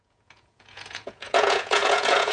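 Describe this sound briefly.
Ice cubes poured from a bowl into a blender jar, clattering and clinking against the jar and each other.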